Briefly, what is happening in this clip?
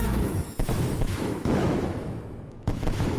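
Fireworks going off.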